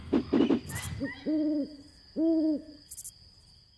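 An owl hooting: two deep hoots about a second apart, over a steady high chirring of night insects. A rushing swell with a few clicks comes just before the hoots.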